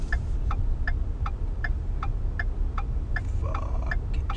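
Pickup truck's turn-signal indicator ticking steadily, a little over two ticks a second, over the low rumble of the engine inside the cab.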